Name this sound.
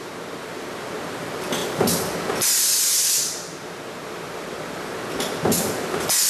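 stamping press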